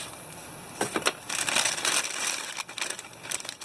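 Packaging crinkling and rustling, with a few sharp clicks about a second in, as a new, sealed oil filter is unpacked by hand.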